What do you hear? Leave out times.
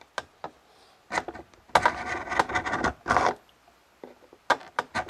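A fret-crowning file worked back and forth over a guitar's metal frets, reshaping them after levelling.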